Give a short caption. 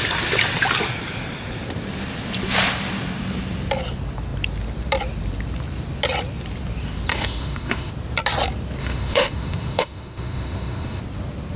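Metal spatula scraping and clinking against a steel wok while greens are stir-fried, in short bursts of clicks and knocks.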